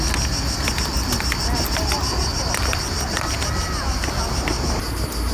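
Insects chirping in a steady, fast, even pulse, with a second, higher insect drone joining near the end. A few sharp taps of footsteps on concrete steps sound over it.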